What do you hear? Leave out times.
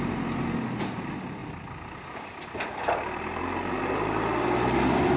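Diesel engine of a JCB backhoe loader working under load.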